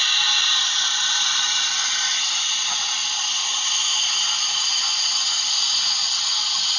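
Toilet cistern fill valve hissing steadily as water runs in to refill the tank after a half flush, then cutting off suddenly near the end as the valve shuts.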